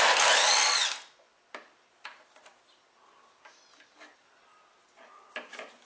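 Power drill-driver run in one short burst of about a second, its motor pitch rising and falling, followed by a few light clicks and taps of tools and parts.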